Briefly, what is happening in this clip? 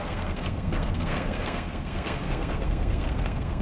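Heavy rain pelting a moving car's windshield and roof, heard from inside the cabin as a dense, even patter over a steady low rumble.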